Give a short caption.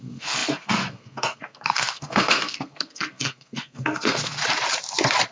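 Trading-card pack wrappers and their cardboard box being handled and torn open: quick, irregular crinkling and rustling with tearing.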